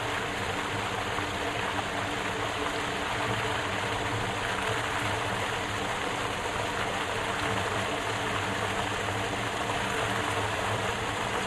Vyskov, Czechia - whirl
whirl from place where the upper lake streams to the lower lake of the sedimentation pool.